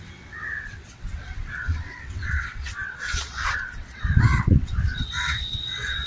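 Crows cawing over and over in short calls. About four seconds in there are a few dull low thuds, and a thin high whistle sounds near the end.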